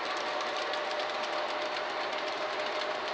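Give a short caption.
O-gauge model diesel locomotive and its freight cars running past: a steady motor whir with rapid light clicking of metal wheels over the three-rail track.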